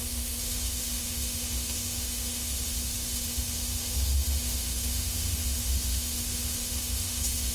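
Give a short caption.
Chicken thighs searing in hot olive oil in a skillet: a steady sizzle.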